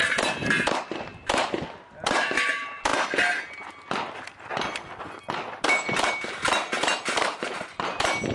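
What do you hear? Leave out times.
Rapid 9mm pistol shots fired in quick strings at steel targets, with the metallic clang and ring of the steel plates and poppers being hit.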